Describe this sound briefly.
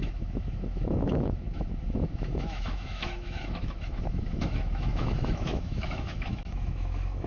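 JCB backhoe loader's diesel engine running under load as its backhoe bucket digs soil. The engine note swells unevenly with the digging.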